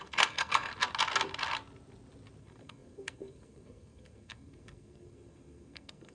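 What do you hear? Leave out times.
Plastic layers of a Rubik's tactile 3x3 cube clicking and clacking as they are turned by hand.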